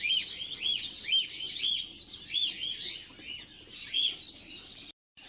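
Many caged songbirds chirping together: a steady chorus of short arched chirps, one bird repeating about twice a second over higher twittering. The sound drops out for a moment near the end.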